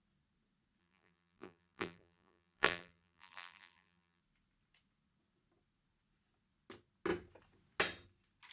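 Cobbler's hammer driving hobnails into the leather sole of a boot: two sets of three blows, the last of each set the loudest, each set followed by a short rustling scrape.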